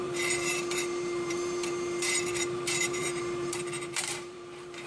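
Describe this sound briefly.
Bent aluminium channel-letter strip being handled and slid on a metal tabletop, giving short bursts of scraping and rustling over a steady machine hum.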